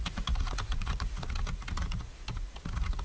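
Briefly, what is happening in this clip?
Typing on a computer keyboard.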